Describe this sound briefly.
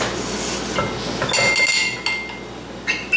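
Metal clinks and clacks from a badminton stringing machine and its metal string clamps as the racket is turned around on the mount.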